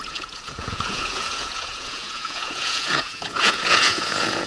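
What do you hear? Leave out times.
Shallow water splashing and sloshing around wading legs and an inflatable PVC boat's hull as the boat is pushed off from the shore, with a few light knocks against the boat.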